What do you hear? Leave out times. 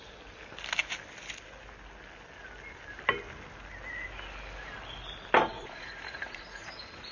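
A few sharp clinks of a metal fork and dishes against a clay tagine as food is turned and laid in it, spread out with long gaps, over a faint steady sizzle of the tagine cooking on a charcoal brazier.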